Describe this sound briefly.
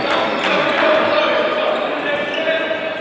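A handball bouncing and being dribbled on a wooden sports-hall floor, with players' and spectators' voices throughout, all echoing in a large hall.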